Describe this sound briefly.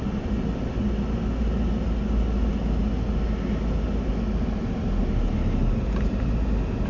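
Steady low rumble of a car being driven, its engine and road noise heard from inside the cabin.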